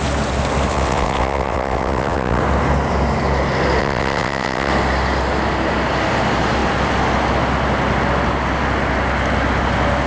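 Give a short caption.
Railway snow blower working through hard-packed snow: a steady heavy engine rumble under the rushing hiss of snow being churned and thrown.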